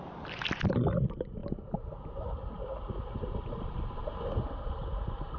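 Water splashing about a second in, then muffled bubbling and gurgling heard with the microphone under water while a capsized kayaker hangs upside down setting up an Eskimo roll, with another splash near the end.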